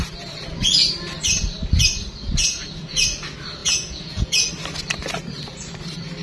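Rapid, even rasping strokes, about three a second, of a hand tool scraping back and forth across a steel pipe, stopping about four and a half seconds in.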